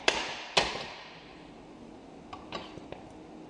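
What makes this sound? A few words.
hammer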